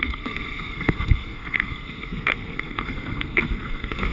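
Cascade 350 rescue toboggan sliding over snow with a steady hiss, and a few sharp knocks and clacks at irregular intervals as it is towed. The loudest knock comes about halfway through.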